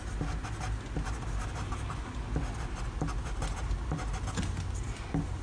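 Prismacolor colored pencil scratching over marker-coloured paper in short, quick strokes, faint and irregular, about one every half second, as highlights are laid in.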